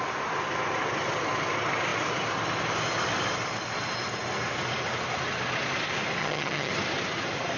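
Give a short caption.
Long passenger train passing at speed, with a steady rush of wheels on the rails.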